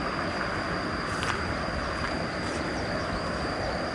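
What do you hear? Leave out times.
A steady high-pitched insect drone, one unbroken tone, over a constant rushing background noise.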